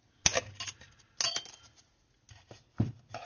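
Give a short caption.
Flat-blade screwdriver prying sprung steel retaining clips off a VW Golf Mk7 1.4 TSI throttle body: scattered metallic clicks and clinks.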